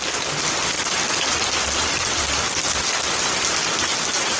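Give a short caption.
Steady rain falling onto a puddle of standing water and onto wet leaves, a constant hiss full of small drop splashes.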